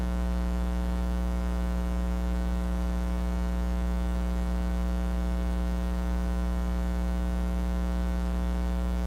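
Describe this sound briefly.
Steady electrical mains hum with a buzzy stack of overtones over a faint hiss. This is the leftover noise of a recording whose lecture audio was lost.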